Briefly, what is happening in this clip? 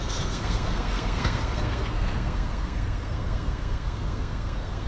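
A car's steady engine and road noise while driving, a constant low rumble.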